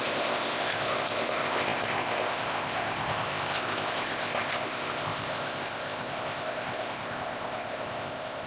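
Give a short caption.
Model trains running on the layout: a steady whirring rattle of small locomotive motors and wheels on the track, with a few sharp clicks.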